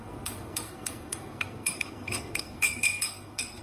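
Metal spoon knocking and scraping inside a small glass bowl, about a dozen sharp ringing clinks, roughly three a second, as custard powder is tapped out of it.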